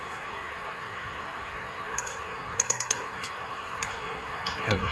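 Computer keyboard keys clicking: a single keystroke about two seconds in, then a quick run of four or five about three seconds in, over a steady faint hum.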